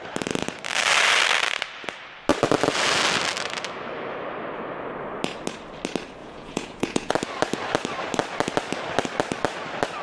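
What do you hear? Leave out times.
Piromax PXC309 Photon firework battery, a 236-shot cake of 20–30 mm tubes, firing shot after shot: a rapid string of sharp bangs and pops.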